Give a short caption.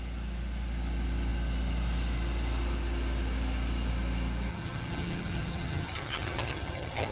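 Hitachi Zaxis 110MF hydraulic excavator running loud and steady.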